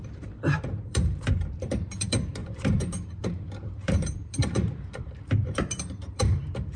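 Hand tools and metal parts clinking and clicking during rear shock absorber work on a car: irregular sharp metallic clicks, one or two a second, with a few quick clusters.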